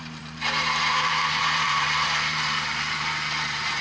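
Shop-built Gingery metal-cutting bandsaw, its motor humming steadily, with the blade starting to cut into a piece of angle iron about half a second in. The loud, steady cutting noise of blade on metal continues over the hum.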